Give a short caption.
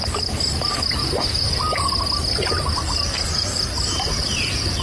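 Rural outdoor ambience: an insect keeps up a steady high trill throughout, while birds give short chirping calls at intervals. A few sharp clicks are scattered through it.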